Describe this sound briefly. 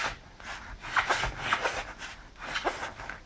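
Knife blade sawing back and forth through the crust of a bread roll: quick rasping strokes in four or five short spells with brief pauses between them.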